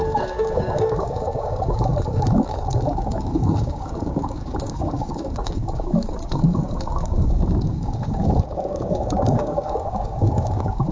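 Underwater sound picked up by a camera on a reef: the rush and surge of moving water, with many scattered sharp clicks and crackles.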